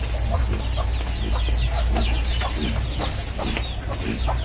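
Chickens clucking, with a quick run of short, falling chirps in the first few seconds. Short scrapes of a metal spatula against a stone grinding slab come in between.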